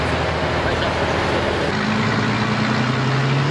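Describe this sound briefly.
Heavy multi-axle military missile-launcher trucks driving past, their engines running under loud road and engine noise.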